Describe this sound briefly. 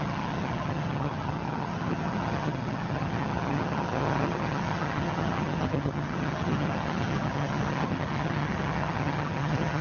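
A fire engine's Federal Q mechanical siren winds down.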